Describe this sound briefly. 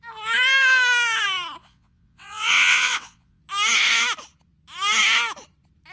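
A baby crying in five wavering wails.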